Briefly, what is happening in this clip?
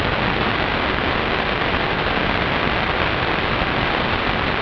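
Steady, even hiss of static with no tones or changes, typical of an analog FPV video receiver's audio channel carrying no sound.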